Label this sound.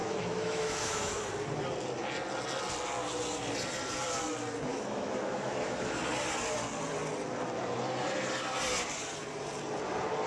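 race car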